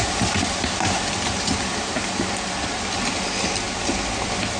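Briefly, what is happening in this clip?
Hoofbeats of a ridden horse moving over a dirt arena.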